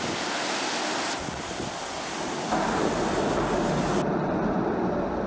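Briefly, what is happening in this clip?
Automatic car wash running: a steady rush of water spray and spinning brushes.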